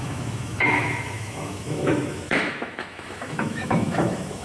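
Metal clanks and knocks from work on a pickup's front suspension, tools striking and handling steel parts: a ringing clank about a second in, a sharp loud strike about two and a half seconds in, then a few lighter knocks.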